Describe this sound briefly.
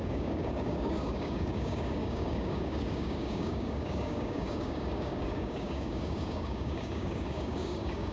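Freight train of hopper and tank cars rolling past close by through a level crossing: a loud, steady rumble of steel wheels on the rails.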